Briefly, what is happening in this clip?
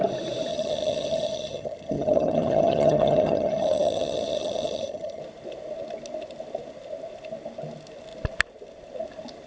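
Scuba regulator breathing underwater.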